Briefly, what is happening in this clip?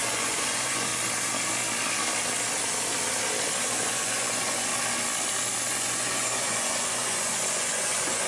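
Premix concrete spray-up rig running: a steady loud hiss of compressed air from the spray gun over a steady low hum from the pump.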